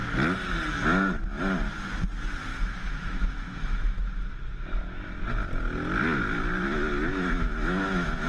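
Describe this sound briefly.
Motocross bike engine revving up and down over and over as it is ridden around a dirt track, heard close from a camera mounted on the bike.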